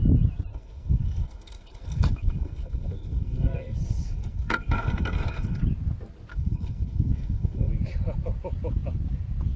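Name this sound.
wind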